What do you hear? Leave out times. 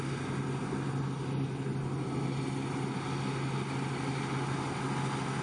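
Deutz-Fahr Topliner 4065 HTS combine harvester running steadily under load while cutting and threshing spring barley, its engine and threshing gear giving a steady low hum.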